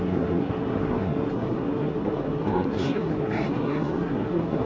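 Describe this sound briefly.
Chevrolet C8 Corvette's LT2 V8 with ported heads and an aftermarket cam, heard from inside the cabin.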